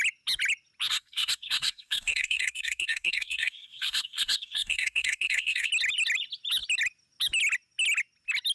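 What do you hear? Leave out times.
Sooty-headed bulbuls calling noisily in a dense, rapid stream of chirps.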